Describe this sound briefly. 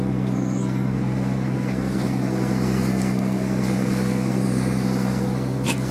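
Fishing trawler's diesel engine running steadily, a low even hum, with water rushing along the hull.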